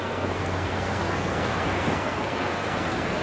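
Ocean surf breaking and washing up the beach, a steady rush.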